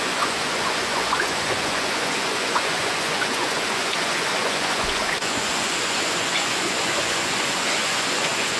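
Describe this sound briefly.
Steady rushing of water, with scattered small ticks over it.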